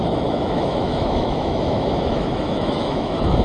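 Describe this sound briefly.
Heavy sea surf breaking and churning against rocks below, a steady rushing wash of water, with wind buffeting the microphone.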